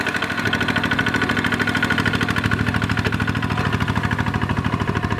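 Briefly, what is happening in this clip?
Two-wheel walking tractor's single-cylinder diesel engine running under load while its cage wheels churn through a flooded rice paddy.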